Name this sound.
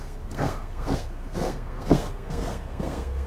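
brush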